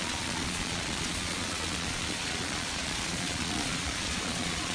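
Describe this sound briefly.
Hail and rain pelting the paving and ground in a steady, dense hiss. A siren wails faintly in the distance, its pitch slowly rising and falling.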